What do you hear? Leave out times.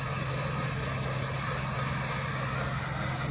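A farm machine's diesel engine running steadily at one speed, a deep even drone.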